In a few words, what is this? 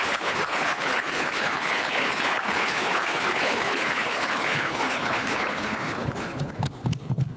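applause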